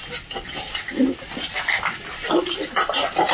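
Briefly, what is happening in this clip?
A litter of puppies eating kibble together from a shared bowl: quiet, scattered chewing, crunching and lapping clicks.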